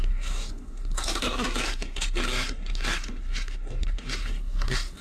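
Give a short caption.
Close-miked crunching and crackling of crisp, hollow panipuri shells as they are chewed and cracked open with the fingertips for filling. The crackle is dense throughout.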